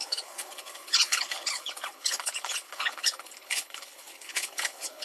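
Light, irregular clicking and clinking of hand tools and small metal parts being handled in a truck's engine bay.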